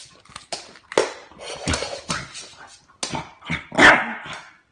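Puppy barking in a quick run of short, sharp barks, the loudest about four seconds in.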